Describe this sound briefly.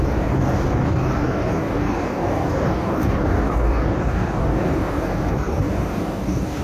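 Car driving along a street, heard from inside the cabin: a steady rumble of engine and tyre noise.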